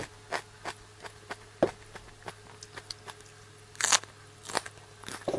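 Crisp crunching bites and chewing of a raw mini sweet pepper: irregular crunches, the loudest bite about three and a half seconds in.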